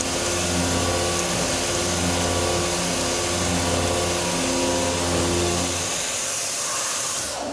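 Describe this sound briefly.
DIAEDGE WJX 63 mm high-feed milling cutter dry helical-milling a hole in SCM440 (AISI 4140) alloy steel: a steady machining hum with a high hiss.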